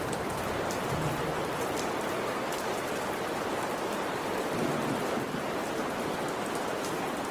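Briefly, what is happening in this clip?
Gentle rain falling steadily, an even hiss with now and then a single drop ticking out more sharply.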